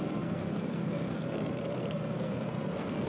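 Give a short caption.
Motorcycle engine running steadily while riding along a road, with a rushing noise of travel.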